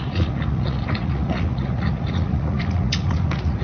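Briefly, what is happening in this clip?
Close-miked chewing and mouth sounds of someone eating mapo tofu with rice, with scattered short sharp clicks, a few louder than the rest, over a steady low hum.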